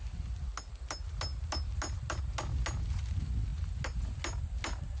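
Steel claw hammer driving a nail into a pallet-wood post: a quick run of about eight ringing strikes, roughly three a second, a short pause, then another run of about six. The hard pallet wood takes the nail slowly.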